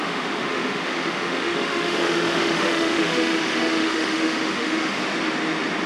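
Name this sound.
traffic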